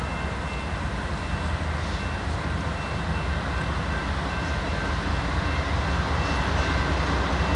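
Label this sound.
freight train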